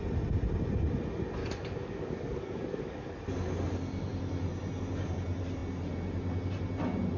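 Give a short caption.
Workshop machinery running steadily, with a few sharp metallic clicks.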